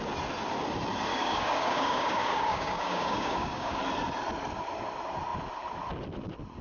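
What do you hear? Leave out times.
Electric multiple unit (EMU) local train passing close by on a curve: the rumble and clatter of its wheels on the rails, with steady squealing tones from the wheels.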